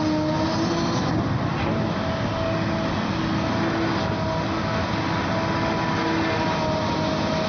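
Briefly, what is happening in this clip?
Excavator's diesel engine and hydraulics running steadily at work, with a whine that wavers slightly in pitch as the load changes.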